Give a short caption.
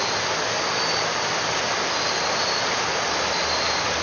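Muskingum River water rushing past in a steady wash, with a faint high chirp repeating at a regular pace.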